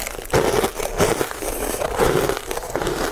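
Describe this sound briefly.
Close-miked eating of crumbly sponge cake: biting and chewing, with a dense, continuous run of small crisp crackles and crunches.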